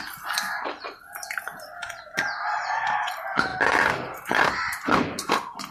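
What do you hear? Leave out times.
Crunching and chewing of a wet red bar right at a lapel microphone.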